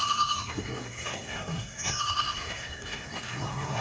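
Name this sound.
animal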